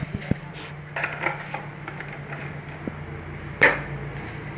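Curry leaves tipped from a plastic jar into a tempering pan: a knock of the jar against the aluminium pan at the start, then light ticks and clinks, and one sharp metal knock about four seconds in, likely the ladle striking the pan. A steady low hum runs underneath.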